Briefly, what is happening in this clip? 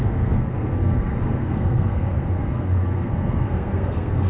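Steady low rumble of road and engine noise heard inside a moving car's cabin at cruising speed.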